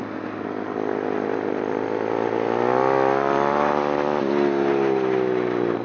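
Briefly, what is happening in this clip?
Motorcycle engine heard from on board while lapping a track, its pitch climbing under acceleration and falling away into corners several times.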